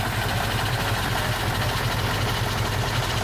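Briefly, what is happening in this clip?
Large diesel engine idling steadily.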